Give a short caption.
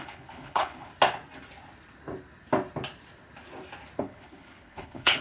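Hands squeezing and mashing a wet mixture of boiled elephant foot yam and gram flour in a glass bowl.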